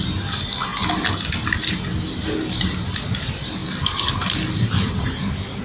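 Dog chewing and gnawing on a scrap of clear plastic noodle wrapper, giving faint, irregular crinkles and clicks, with one sharper crackle about four and a half seconds in.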